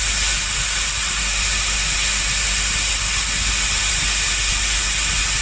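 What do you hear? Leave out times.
Cobbler's finishing machine running, its rough sanding band grinding a stiletto heel tip to smooth the worn, uneven heel flat.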